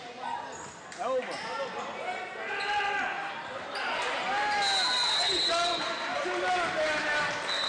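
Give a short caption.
Sneakers squeaking on a hardwood gym floor during basketball play, with a ball bouncing and players and spectators calling out.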